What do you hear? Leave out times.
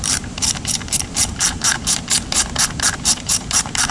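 Ratchet wrench clicking in long runs of rapid, even clicks, with a few short pauses, as the bolts of the rebuilt outboard fuel lift pump are run in and snugged down.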